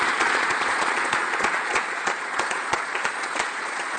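Audience applauding, the clapping slowly fading and thinning out.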